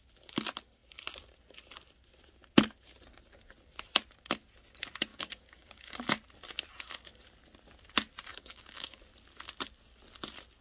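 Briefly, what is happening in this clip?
Hands crushing and crumbling clumps of soft, chalky white powder in a metal tray: irregular dry crunches and crackles.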